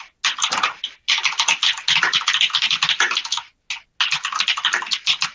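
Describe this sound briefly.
Rapid typing on a computer keyboard.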